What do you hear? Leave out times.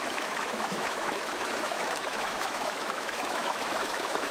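Shallow rocky stream running steadily over stones in small cascades, an even splashing flow of water.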